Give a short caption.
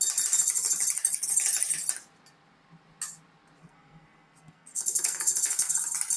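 Two metal spatulas rapidly chopping and scraping ice cream mix on a frozen steel cold plate while making rolled ice cream. The metallic clatter comes in four bursts with short pauses between them.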